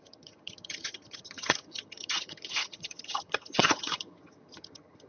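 A foil trading-card pack being torn open and crinkled by hand: a run of crackling, rustling tears, with two sharper snaps about one and a half and three and a half seconds in.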